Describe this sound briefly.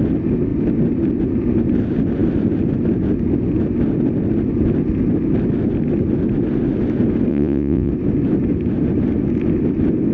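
Steady wind rush on the microphone of a camera mounted on a road bike ridden at speed.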